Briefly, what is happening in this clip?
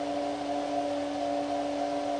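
Hand-held immersion blender running continuously at one steady speed in a plastic beaker, whipping egg and oil into mayonnaise as oil is trickled in; a steady motor whine that holds one pitch.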